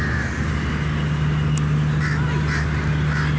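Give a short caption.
Crows cawing over and over, with a steady low hum underneath.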